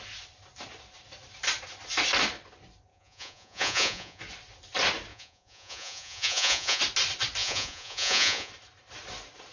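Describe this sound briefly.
Packing material being handled and pulled off a new bike.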